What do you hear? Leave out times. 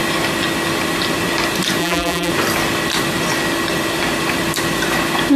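Kitchen knife cutting kernels off a raw ear of chodang sweet corn on a wooden cutting board.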